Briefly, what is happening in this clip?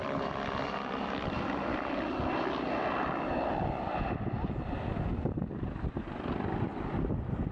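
MBB Bo 105 twin-turbine helicopter flying aerobatic manoeuvres overhead.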